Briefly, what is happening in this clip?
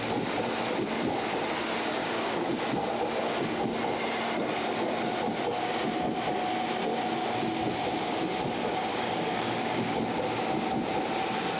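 JR 285 series Sunrise Express electric sleeper train pulling out of a station and slowly gathering speed.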